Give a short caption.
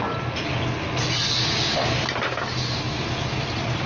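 Food frying in a wok over a gas burner, with a steady low roar and occasional short metal clanks of utensils on the pan.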